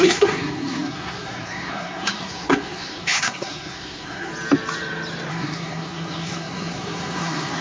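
Hand tools working wet cement mortar in a steel roof-tile mould: a few sharp metal clinks and knocks as a trowel and metal mug strike the mould, one with a brief ring, over a steady low hum.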